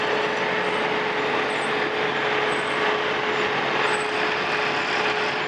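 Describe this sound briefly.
Heavy diesel engine of a Terra Gator 8133 self-propelled slurry injector running as it drives by, its engine note shifting in pitch as it passes.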